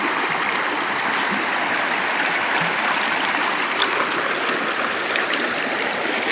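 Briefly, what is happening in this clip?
Shallow creek water running over rocks, a steady rushing burble, with a few brief faint clicks along the way.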